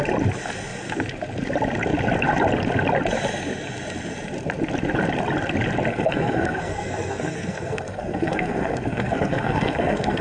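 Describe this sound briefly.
Scuba regulator breathing heard underwater.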